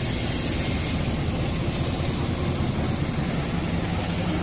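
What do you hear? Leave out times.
CC 201 diesel-electric locomotive passing slowly at close range, its diesel engine running loudly.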